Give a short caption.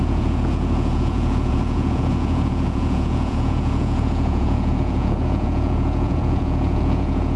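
Lobster boat's engine running steadily at cruising speed, with the rush of water churned up in its wake. A constant, unchanging drone.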